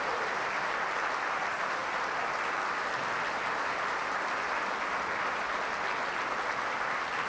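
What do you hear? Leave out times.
Large concert-hall audience applauding, a standing ovation.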